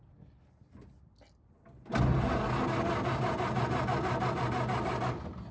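A few faint clicks, then an old vehicle's starter motor cranks the engine for about three seconds with a fast, even pulsing and stops abruptly: the engine does not catch.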